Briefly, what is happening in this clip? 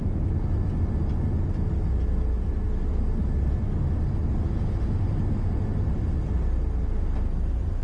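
Motor yacht's engines running at low speed during slow close-quarters maneuvering, a steady low rumble mixed with wind on the microphone.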